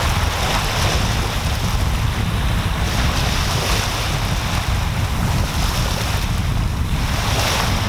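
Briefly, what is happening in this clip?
Small waves breaking and washing up a sandy beach, a continuous hiss of surf that ebbs briefly a couple of times, over a steady heavy rumble of wind on the microphone.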